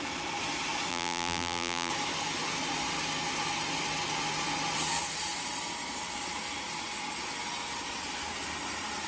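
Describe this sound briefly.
Band sawmill running steadily, its blade ripping lengthwise through a squared teak log.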